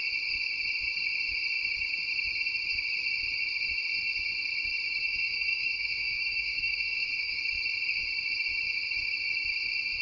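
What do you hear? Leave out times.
Night insects trilling in a steady, unbroken chorus, a continuous high-pitched sound with no pauses.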